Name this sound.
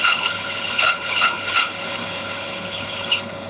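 saw blade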